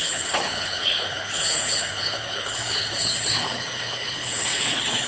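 A chorus of crickets and other insects: several high-pitched trills layered with repeated pulsing chirps, and a faint low hum underneath.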